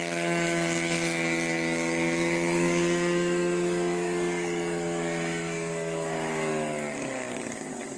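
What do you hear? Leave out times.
Radio-controlled CAP aerobatic model airplane's engine and propeller running in flight.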